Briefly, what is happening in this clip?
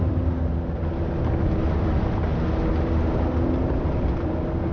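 Side-by-side off-road vehicle's engine running as it drives, its pitch shifting a little with the throttle over a heavy low rumble.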